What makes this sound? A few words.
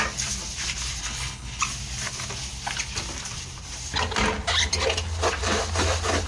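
sink tap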